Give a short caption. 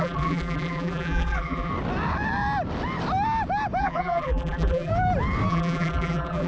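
Riders screaming and whooping on the Expedition GeForce steel roller coaster as the train drops and climbs the next hill. Many short yells rise and fall in pitch, several voices overlap, and a steady low rumble of the train and wind runs underneath.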